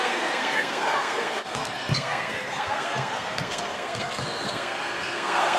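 Basketball being dribbled on a hardwood court, a string of low bounces from about one and a half seconds in, over the steady noise of an arena crowd.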